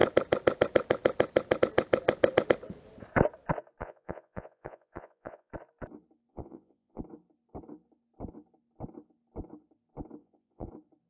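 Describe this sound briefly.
Airsoft gun firing.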